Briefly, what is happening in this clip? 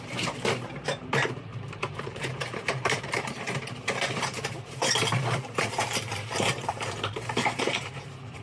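Irregular knocks, clicks and rustles of packing: a suitcase set down and opened, and a cardboard product box handled over it, over a low steady hum.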